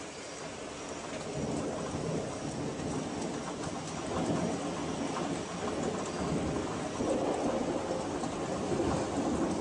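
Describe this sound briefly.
Steady rain with distant thunder rolling underneath.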